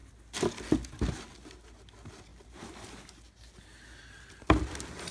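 Handling of a cardboard shoebox and its tissue paper: crinkling paper and light cardboard bumps in two spells, a cluster about half a second to one and a half seconds in, and a louder one starting near the end.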